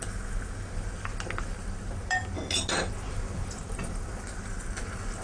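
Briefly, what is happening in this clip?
Two metal clinks against a stainless steel saucepan.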